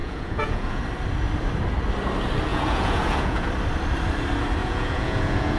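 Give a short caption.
Ducati Scrambler 400's air-cooled L-twin engine under acceleration.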